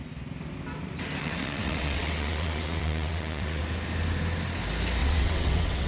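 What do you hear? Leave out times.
Road traffic with heavy trucks and motorcycles driving by. Their engines rumble in several passing waves.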